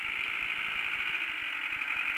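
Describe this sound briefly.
Land Rover Discovery's engine running at low revs as the 4WD crawls over rutted dirt, growing steadily louder as it comes closer.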